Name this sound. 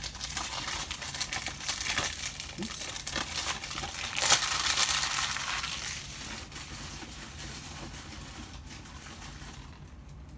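shrink wrap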